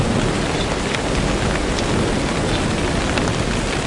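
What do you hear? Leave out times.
Steady heavy rain pattering.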